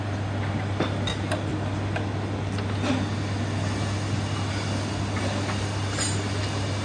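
Buffet room ambience: a steady low hum with a few light clinks of dishes and glassware scattered through it.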